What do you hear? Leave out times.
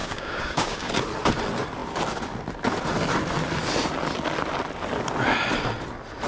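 Fat bike riding over a frozen, rutted trail.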